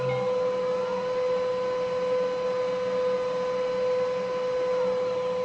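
Printer's motor whining at a steady pitch for about six seconds, then cutting off suddenly.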